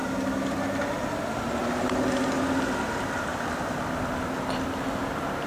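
An engine running steadily with a low hum over outdoor town background noise, with a single sharp click nearly two seconds in.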